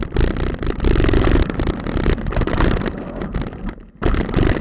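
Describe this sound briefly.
Wind buffeting a mountain-bike action camera's microphone, mixed with tyres and frame rattling over loose gravel and rock during a fast downhill run.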